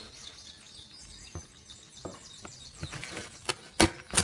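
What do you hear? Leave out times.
Scissors cutting and hands handling stiff printed card from a model kit: irregular snips, scrapes and rustles of card, with a few sharper clicks.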